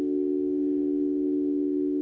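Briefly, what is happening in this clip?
A chord of several steady, pure tones held together: the harmony of planetary tones for the Venus, Mars and Jupiter square. It fades slowly.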